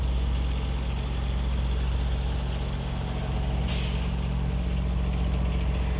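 The engine of a Hydrog ZSK-500 crack and joint sealing machine running steadily at a constant low pitch, with one brief hiss about four seconds in.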